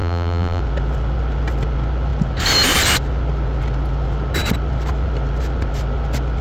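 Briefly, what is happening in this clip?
Steady low machine hum with a faint high tone, broken by about five short hissing scrapes.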